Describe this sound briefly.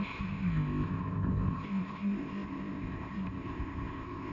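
Touring race car's engine under hard acceleration, heard from inside the cabin.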